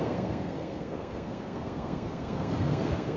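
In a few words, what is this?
waves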